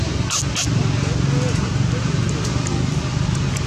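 Steady low background rumble, with two short, sharp crackling sounds about a quarter of a second apart.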